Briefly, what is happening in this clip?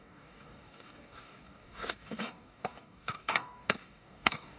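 Cleaver chopping lemongrass on a round wooden chopping block: irregular sharp knocks, sometimes in quick runs of several, sometimes single, with short pauses between.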